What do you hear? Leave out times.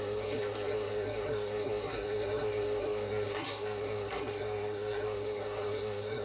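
Small electric shop air compressor running steadily.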